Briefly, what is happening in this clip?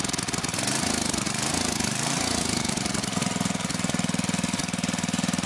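Freshly rebuilt Tecumseh HM100 single-cylinder four-stroke engine running on its first test run, with a fast, steady firing beat.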